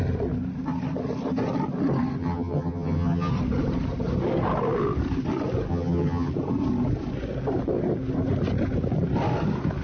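Several lions snarling and growling as they fight, loud and without a break.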